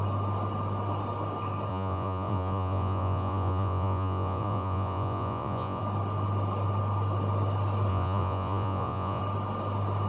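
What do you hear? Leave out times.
Steady machinery hum in a dry-cleaning plant: a constant low drone with a thin high whine above it.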